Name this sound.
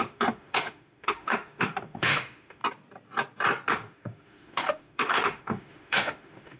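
wrench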